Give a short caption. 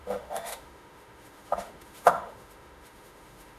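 A hacksaw cuts through a cast aluminium fitting clamped in a steel vise.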